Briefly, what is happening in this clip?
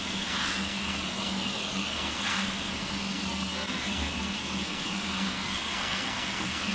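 A high-velocity pet dryer blowing air through its ribbed hose onto a wet toy poodle's coat, running steadily with a constant low hum.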